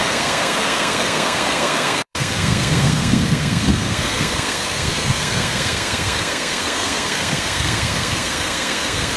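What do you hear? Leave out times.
Waterfall cascading over stepped rock ledges: a steady rush of falling water.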